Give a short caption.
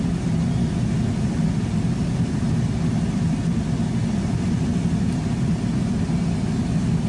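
A vehicle engine idling steadily, heard from inside the cab as a low, even hum.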